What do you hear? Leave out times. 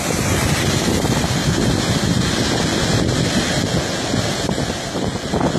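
Sea surf breaking and washing up a sandy beach, swelling as each wave comes in, with wind buffeting the microphone.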